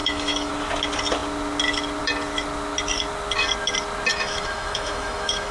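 Light, irregular clicks in small quick clusters, over a steady electrical hum, one tone of which stops about halfway through.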